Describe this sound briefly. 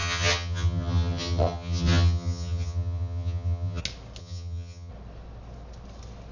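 Clicks, taps and light scraping of a grated parmesan shaker and a measuring spoon as the cheese is measured out and tipped into a bowl of pasta-salad ingredients.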